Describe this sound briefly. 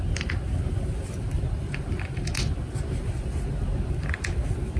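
Plastic LEGO bricks being handled and pressed together by cotton-gloved hands.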